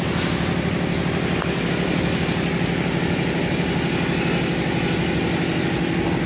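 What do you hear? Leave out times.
Hydraulic power unit of a CNC press brake.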